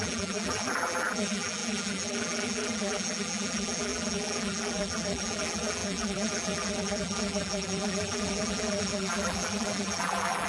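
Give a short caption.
Tricopter's brushless motors and propellers, heard from the onboard camera, droning steadily in flight.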